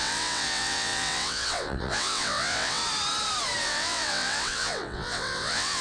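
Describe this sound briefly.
Brushless motors and ducted propellers of a GEPRC CineLog 35 cinewhoop drone whining, heard from its onboard camera.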